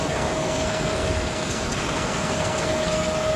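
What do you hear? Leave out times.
Case IH 150 tractor running under load while pulling a maize seed drill.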